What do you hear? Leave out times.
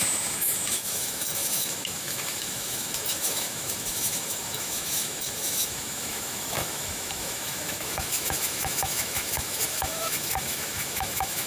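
Large knife blade shaving a thin bamboo arrow shaft, in bursts of quick, short scraping strokes that click sharply on the bamboo.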